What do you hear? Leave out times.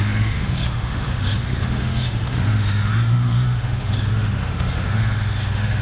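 Bell 222 helicopter running on the ground with its twin turbines and two-bladed main rotor speeding up toward lift-off: a loud, steady low drone with a fast beat.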